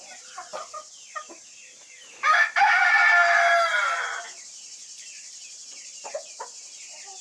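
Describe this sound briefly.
Spanish White Face chickens clucking and chirping steadily.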